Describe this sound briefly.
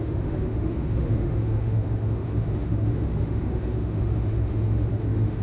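Steady low rumble of a car's road and engine noise heard inside the cabin while driving on a snow-covered highway.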